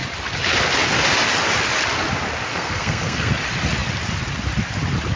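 Sea surf washing over a rocky shore, with one louder surge of breaking water about half a second in. Wind buffets the microphone throughout, giving a low rumble.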